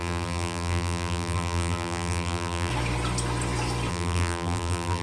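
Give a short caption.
Aquarium filter running: a steady low hum with water trickling and dripping.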